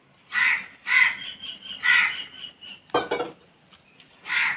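A crow cawing over and over, harsh calls of about half a second each, roughly one a second, with a pause before a last caw near the end.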